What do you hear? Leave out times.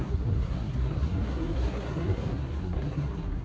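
Heavy rainstorm: a steady rush of rain and water.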